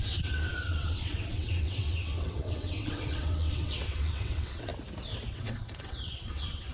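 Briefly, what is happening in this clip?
Chickens clucking and a rooster crowing.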